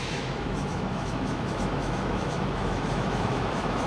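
Marker pen writing on a whiteboard: faint, short strokes of the felt tip against the board, one after another.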